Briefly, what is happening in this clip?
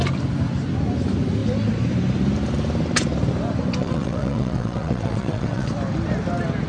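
Street traffic: vehicle engines running on the road.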